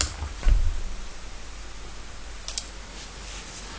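Light clicks at a computer: a quick pair right at the start and another pair near three seconds in, with a low thump shortly after the first pair.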